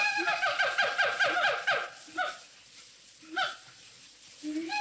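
A monkey's call: a held high note that breaks into rapid chattering of about eight short falling notes a second for about two seconds. Two short single cries follow, and the call starts again near the end.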